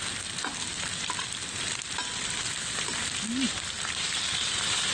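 Pork nape-neck and cheek slices with onion rings sizzling on a flat griddle: a steady hiss with scattered pops of spitting fat. A metal spatula clicks against the griddle plate a few times.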